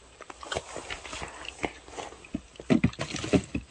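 Close-miked chewing: a run of small wet clicks and crunches, getting louder and busier near the end.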